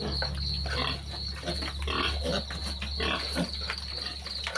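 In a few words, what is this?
pig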